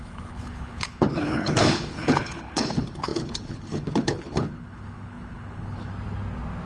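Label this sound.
metal parts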